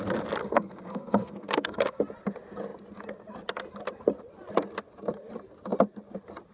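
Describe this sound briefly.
A Land Rover driving along.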